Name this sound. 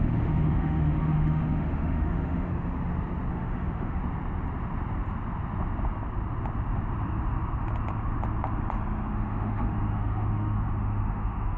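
road traffic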